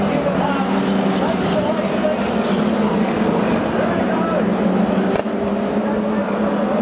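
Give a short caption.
Several stockcar engines running hard together, their pitches rising and falling as the cars race round the dirt oval.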